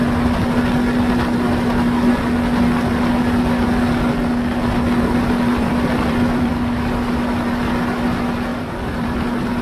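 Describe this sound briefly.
Jet ski engine running at speed with water spray and wind rushing, holding one steady pitch.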